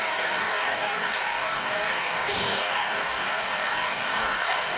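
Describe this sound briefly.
Arc welding on the steel steering-column joint: a steady, loud hissing buzz with a few short sharp clicks.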